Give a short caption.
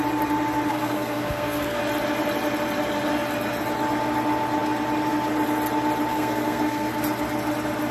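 Metal lathe running and cutting a 6-inch bar of 6061-T6 aluminium.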